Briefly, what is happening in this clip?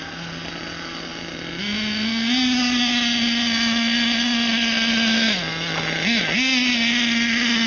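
HPI Savage X 4.6 nitro RC truck's small two-stroke glow engine, revving and dropping back to idle again and again as the truck is driven.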